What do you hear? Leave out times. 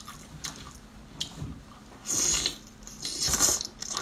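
Close-miked eating sounds: wet chewing and smacking bites of a sauce-dipped sea cucumber.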